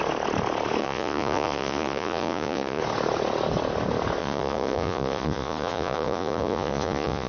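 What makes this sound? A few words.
aircraft engine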